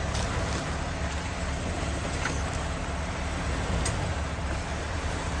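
Jeep Wrangler's engine running at low revs as it crawls slowly down a rocky trail, a steady low rumble.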